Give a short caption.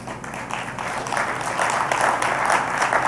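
Congregation applauding: a few scattered claps that swell into fuller applause.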